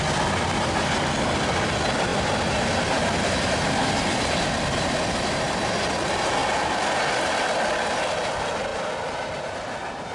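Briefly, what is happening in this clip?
Freight train passing close by, loud and steady.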